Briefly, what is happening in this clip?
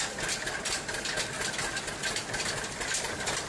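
Belt-driven sugarcane crushing mill running steadily under an engine, its flat belt, pulleys and geared rollers making a fast, even clatter as sugarcane is fed through.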